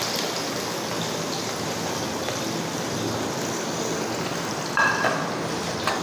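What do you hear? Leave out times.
Sliced onions sizzling in hot oil in a metal pot.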